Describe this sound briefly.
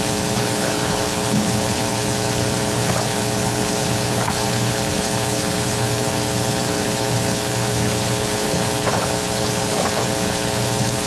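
Steady electrical mains hum, with a few faint, brief clicks.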